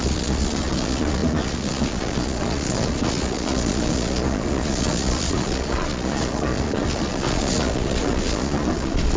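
GWR Collett Goods 0-6-0 steam locomotive No. 3205 running along the line, heard from the engine itself: a steady rumble of the wheels with scattered sharp clicks over the rail joints and a high hiss.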